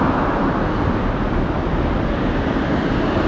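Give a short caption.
Road traffic: cars passing one after another along the street.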